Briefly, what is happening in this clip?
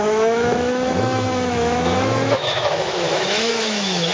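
Historic rally car engines revving hard through the gears, their pitch climbing and dropping again and again with each shift and lift. Several cars are heard in turn, the sound changing abruptly at the cuts between them.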